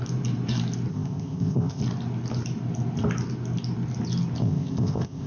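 Hand squishing and squelching raw chicken pieces through a thick yogurt-and-spice marinade in a glass bowl: irregular wet smacks over a low steady hum.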